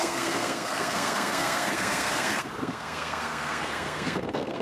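Slow lorry traffic on a slushy motorway: tyre and engine noise mixed with wind on the microphone. About two and a half seconds in it cuts abruptly to a quieter scene with a low, steady engine hum under the wind.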